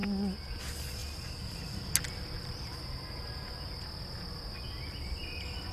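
Insects trilling steadily on one high pitch, with a single sharp click about two seconds in.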